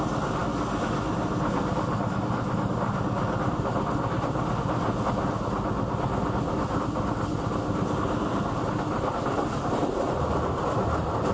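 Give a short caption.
Passenger train coach running at speed, heard from the rear of the train: a steady wheel-on-rail rumble with clickety-clack.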